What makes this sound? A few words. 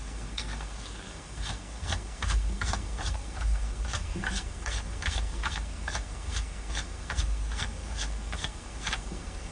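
metal parts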